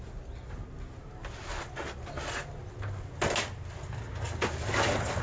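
Dry wood veneer scrap sheets rustling and scraping as they are handled on a manual lever veneer cutter, with a loud sharp crack about three seconds in and a few more cracks soon after as the sheets are slapped down and cut.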